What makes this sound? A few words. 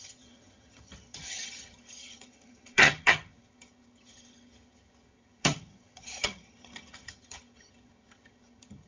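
clicks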